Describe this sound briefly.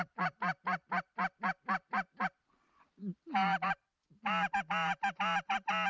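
Canada goose calling.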